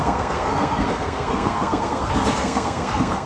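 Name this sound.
train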